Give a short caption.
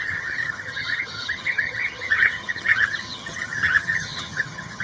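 A flock of bee-eaters calling.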